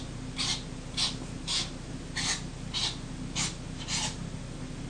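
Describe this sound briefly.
Felt-tip marker drawing straight lines on a paper pad.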